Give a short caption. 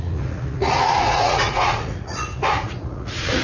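Soft rustling of cotton fabric being smoothed and handled by hand on a plastic floor mat, in a few brief swishes.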